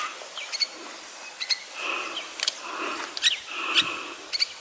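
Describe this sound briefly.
Young meerkats calling softly.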